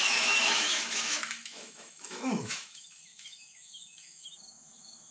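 Handheld drill boring into a steel beam, running steadily under load, then stopping about a second in. A short sound that falls in pitch comes a second later, and faint high chirping is left.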